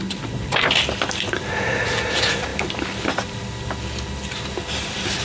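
A pause in speech, with a few faint clicks and a soft rustle close to the microphone in a small quiet room.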